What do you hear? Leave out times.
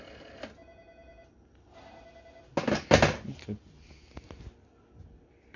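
Western Electric Model 500 rotary desk telephone being handled.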